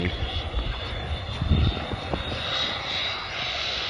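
Thin, steady high whine of a radio-controlled HSD L-39 model jet's electric ducted fan flying at a distance, edging slightly higher near the end, with a brief low rumble about two seconds in.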